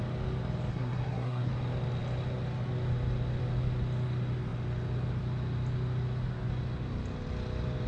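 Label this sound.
drone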